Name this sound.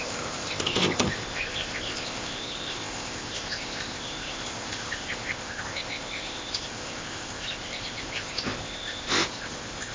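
bird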